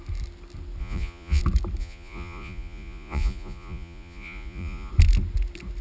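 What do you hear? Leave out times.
Water splashing and sloshing against an ocean fishing kayak, with wind rumbling on the camera and scattered knocks and clunks.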